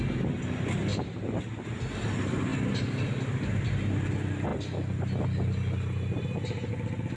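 Tricycle's motorcycle engine running steadily under way, heard from inside the sidecar along with road noise and a few brief knocks.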